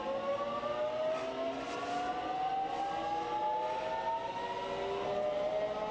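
Electric commuter train's traction motors and inverter whining from inside the carriage, several tones rising steadily in pitch as the train picks up speed, over the rumble of running noise.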